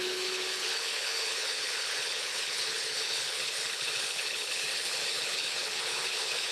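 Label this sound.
mitre saw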